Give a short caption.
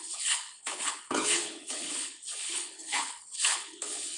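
Wooden spatula scraping and knocking against a metal kadhai in repeated, irregular strokes while semolina is roasted in ghee for halwa.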